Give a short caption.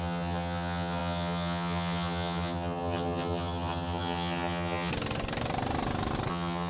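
Small wooden motorboat's engine running steadily at cruising speed, with water rushing along the hull. The rush of water briefly drops away a few times.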